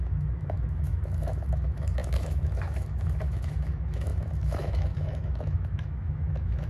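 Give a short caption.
Hands handling a black quilted leather Chanel vanity case as it is turned over and opened and its chain strap moved. Scattered soft rustles, crinkles and small clicks sound over a steady low hum.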